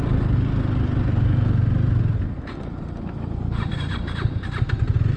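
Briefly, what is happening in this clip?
Motorcycle engine running steadily as the bike rides along a rough gravel road.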